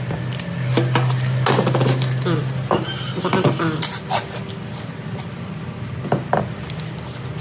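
Scattered light clicks and knocks as a knife, a utility cutter and a roll of tape are handled and set down on a plastic cutting mat.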